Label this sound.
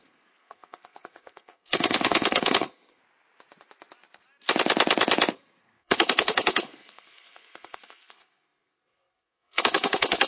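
machine gun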